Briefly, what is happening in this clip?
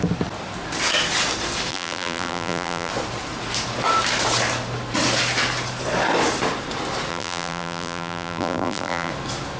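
Assembly handling sounds: irregular rustles and light clicks and knocks as a fabric shoe-shelf panel, plastic corner pieces and metal rods are picked up and fitted together.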